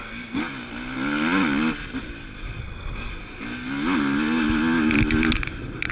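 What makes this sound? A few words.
quad engine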